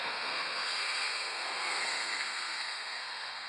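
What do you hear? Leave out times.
Twin rear-engined regional jet passing low overhead on final approach.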